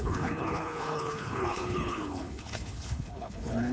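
Cattle mooing: one long moo that falls in pitch at its end, then a second, lower-pitched moo beginning near the end.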